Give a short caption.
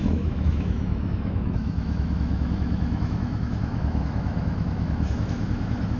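Semi truck's Caterpillar 3408 V8 diesel engine running steadily.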